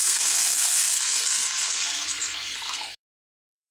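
Water poured from a jug into a hot kadhai of fried masala and oil, hissing and sizzling as it hits the oil and slowly dying down, then cut off suddenly about three seconds in.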